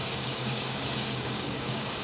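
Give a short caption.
Marinated duck meat sizzling on a tabletop Korean barbecue grill plate, a steady frying hiss, while metal tongs turn it with occasional sharp clicks against the grill.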